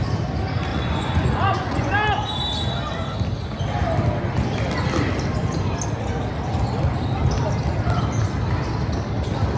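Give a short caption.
Youth basketball game in a large hall: the ball dribbling on the court, sneakers squeaking in short rising-and-falling squeals, over a steady murmur of spectators' voices.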